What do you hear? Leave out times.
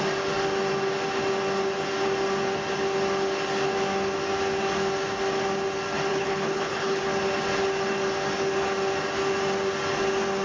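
Asada Beaver 4 Eco portable band saw running steadily while its blade cuts through a 4-inch pipe: an even mechanical hum with one strong steady tone.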